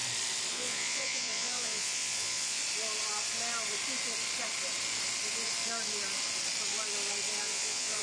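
Electric sheep-shearing handpiece running steadily, a constant high hiss with a thin steady hum under it.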